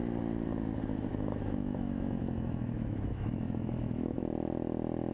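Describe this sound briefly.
125cc single-cylinder four-stroke pit bike engine heard from on board, accelerating through the gears.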